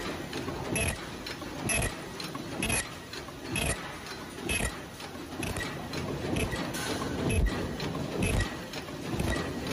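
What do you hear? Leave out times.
Paper cup forming machine running.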